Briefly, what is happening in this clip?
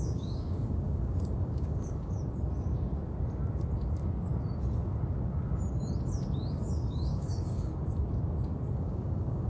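Small birds chirping in quick runs of high, short calls that come and go several times, over a steady low rumble of outdoor background noise.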